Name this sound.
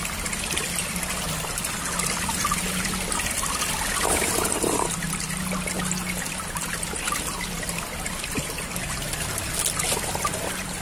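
water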